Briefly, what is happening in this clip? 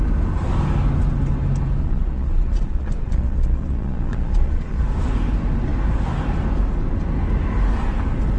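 Car driving on a road: a steady low rumble of engine and tyres.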